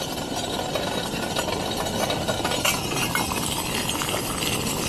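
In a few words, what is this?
camp stove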